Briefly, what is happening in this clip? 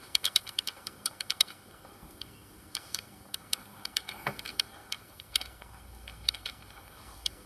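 Wooden Jenga blocks clicking and clacking against each other as the pile is disturbed.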